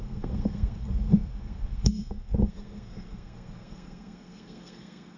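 Low rumbling handling noise, then a sharp click about two seconds in and a softer second click just after: a folding lock-blade knife being opened, its blade snapping into the locked position.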